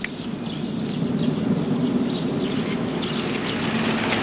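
The low rumble of a motor vehicle's engine and tyres, growing gradually louder, with faint high chirps above it.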